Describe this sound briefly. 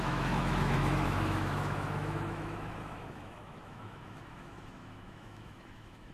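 A motor vehicle drives past.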